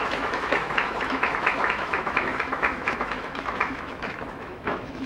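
Spectators applauding, the clapping thinning out and fading near the end.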